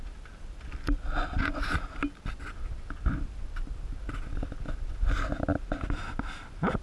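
Footsteps and irregular knocks on a hard floor in a room that echoes, with a cluster of sharp clicks about one and a half seconds in and another around five and a half to six and a half seconds in.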